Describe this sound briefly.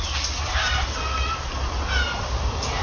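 Birds chirping on and off.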